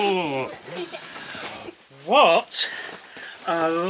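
A voice making wordless sounds: a long falling tone at the start, a short rising-and-falling one a little past halfway, and another beginning near the end.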